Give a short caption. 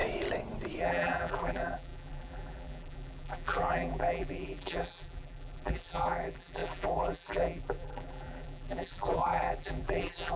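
A man whispering in short phrases with pauses between them.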